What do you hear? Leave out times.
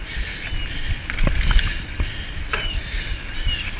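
Mountain bike riding fast down a dirt trail: a steady rumble of tyres and rushing air, with scattered knocks and rattles from the bike jolting over bumps.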